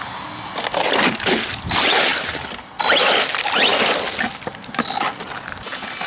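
Arrma Senton 3s BLX brushless RC truck driven in bursts on wet gravel, with a high electric motor whine that rises with the throttle over gritty tyre and gravel noise.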